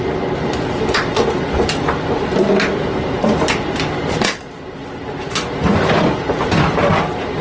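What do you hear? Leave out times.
Batter being stirred in a plastic tub: scattered clicks, taps and scrapes of the utensil against the plastic over a steady background hum.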